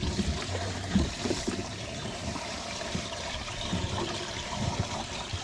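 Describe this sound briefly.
Bass boat livewell aerator spraying a steady jet of water into the well, a continuous splashing gush. Splashes and a few knocks come through it as bass are handled in the water.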